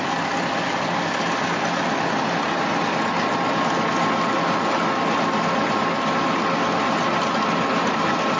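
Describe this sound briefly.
Massey Ferguson 385 tractor's four-cylinder diesel engine running steadily under load, driving a belt-and-pulley line shaft to a tubewell pump through its PTO, with a steady whine over the engine.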